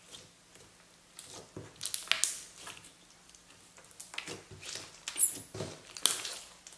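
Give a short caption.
Clear jelly cube slime, with cubes of melamine eraser sponge mixed in, being pressed and squeezed by hand.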